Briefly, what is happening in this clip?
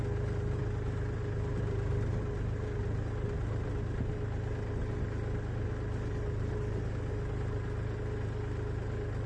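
Diesel tractor engine running steadily as the tractor drives along a farm track, heard from the driver's seat close to the engine and exhaust.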